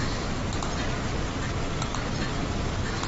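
A few faint clicks of a computer mouse button, spaced irregularly, as objects are shift-selected one at a time, over a low steady hiss.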